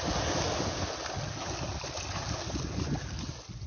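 Many farmed fish thrashing and splashing at a pond's surface, a dense churning of water with many small slaps, loudest in the first second and easing somewhat near the end.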